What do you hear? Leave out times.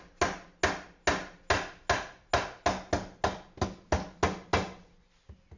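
Rubber mallet striking the crankcase of a 1964 Norton Atlas engine to split the case halves apart.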